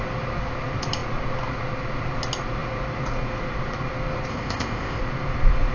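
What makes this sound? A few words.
computer mouse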